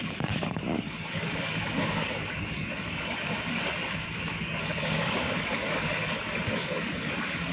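Water splashing and sloshing as an elephant wades through a shallow river, over a steady wash of wind on the microphone. A few sharp knocks come about half a second in.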